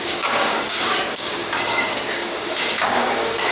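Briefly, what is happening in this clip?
Irregular metallic clanks and taps as a long steel rod is worked in a ladle of molten aluminium and strikes its rim, over a steady hiss.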